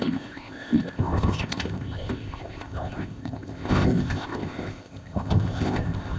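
Sea water slapping and sloshing against a boat's hull, with wind buffeting the microphone and a few light knocks.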